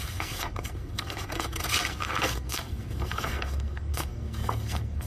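Tea-dyed paper pages of a handmade journal being turned and handled: several short paper rustles and swishes.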